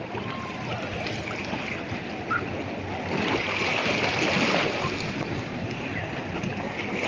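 Sea water sloshing and splashing at the surface, swelling louder about three and a half seconds in and again near the end.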